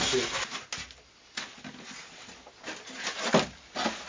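Foam board sheets being handled and fitted together on a wooden workbench: scraping, rubbing and light knocks in about four short bursts.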